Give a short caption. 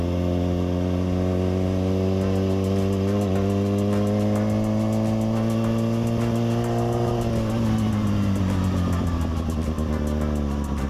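Kawasaki ZX-6R inline-four engine running under way.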